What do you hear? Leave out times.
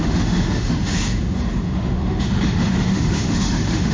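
Freight train's cars rolling past on the rails: a steady, loud rumble of wheels on track, with a faint squeal of wheels coming and going.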